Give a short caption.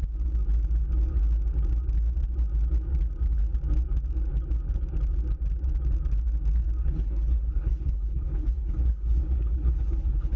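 Steady low rumble of wind and road noise on a road bike's handlebar-mounted camera as the bike climbs.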